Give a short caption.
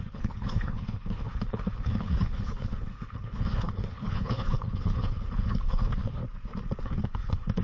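Heavy wind buffeting on the microphone with constant rattling and clattering, as from riding fast down a rough, rocky trail.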